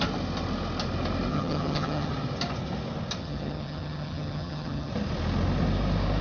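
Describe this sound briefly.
JCB 3DX backhoe loader's diesel engine working hard, its revs rising and falling several times as the front bucket drives into a pile of stones and scoops them, with stones clattering and scraping against the steel bucket.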